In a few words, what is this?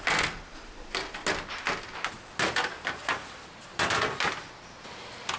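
food preparation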